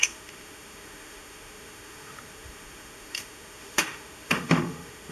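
A knife cutting into a block of ballistic gelatin on a box top: a few scattered sharp clicks and knocks. The loudest are near the end, the last a clack with a dull thud.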